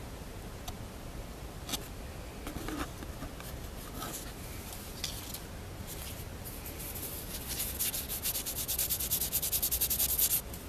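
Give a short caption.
Polishing pad rubbed quickly back and forth over a copper wire ring, buffing the liver-of-sulfur darkening off its raised surfaces for an antiqued finish.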